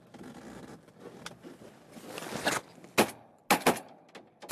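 A volley of shotgun blasts from turr hunters in a boat: about five loud shots in quick succession in the last two seconds, after a brief rising rustle.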